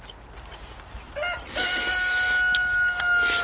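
A rooster crowing once, a single long held call that starts about halfway through and drops off at the end, with faint clicks of eating before it.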